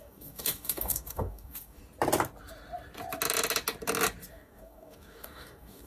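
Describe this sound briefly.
Side cutters snipping the excess ends off plastic cable ties.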